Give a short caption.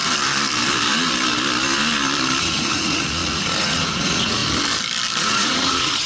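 Racing quad's engine heard from a camera mounted on the quad, revving up and down continuously as it accelerates and backs off around the track, over a dense rush of engine and track noise.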